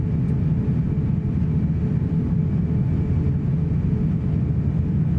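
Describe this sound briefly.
Steady low rumble inside the cabin of an Airbus A350-900 taxiing on the ground, its Rolls-Royce Trent XWB engines at low power.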